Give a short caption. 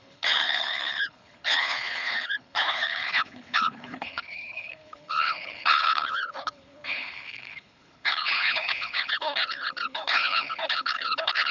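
Kingfisher nestlings begging.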